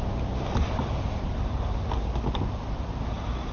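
Sharp clicks of a hand wire stripper/crimper working on small electrical wires: one loud click about half a second in, a lighter one just after, then a few quieter clicks around two seconds in, over steady low background noise.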